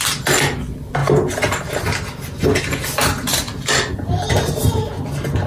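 Hands handling a small clear plastic bag of screws and the product packaging: a handful of separate sharp crinkles and clicks, the loudest about three and a half seconds in.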